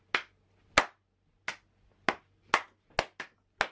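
Hand claps: about eight single claps, spaced apart at first and coming faster toward the end.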